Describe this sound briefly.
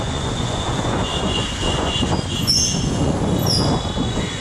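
Motorcycle riding through dense city traffic: steady engine and road rumble with wind on the microphone.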